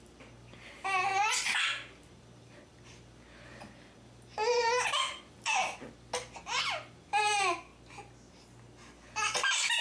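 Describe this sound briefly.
A baby laughing in high-pitched bouts, about six of them, with short pauses in between.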